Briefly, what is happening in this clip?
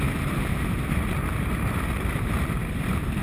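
Steady wind rumble on the microphone aboard a small open fishing boat at sea, with water washing along the hull.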